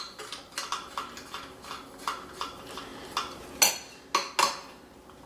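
Nickel-plated metal horn tubes of a 1908 Testophone clinking and tapping against each other as they are handled. There is a string of small clicks, and two louder metal knocks come near the end.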